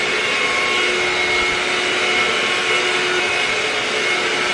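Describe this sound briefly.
Handheld hair dryer running steadily, a rush of air with a steady motor whine, while blow-drying a wet wig.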